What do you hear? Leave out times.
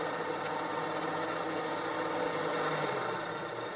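Diesel engine of a tracked forestry harvester running hard under load as the machine works to pull itself out of deep mud. The engine note is steady but dips and recovers several times.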